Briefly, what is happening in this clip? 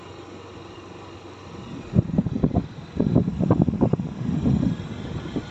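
Motorcycle on the move.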